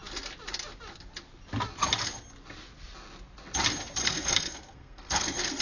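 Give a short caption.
JUKI industrial sewing machine stitching leather bag handles.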